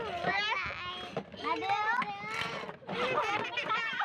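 High-pitched voices of children and young women talking and calling out excitedly, with pitch swinging up and down throughout.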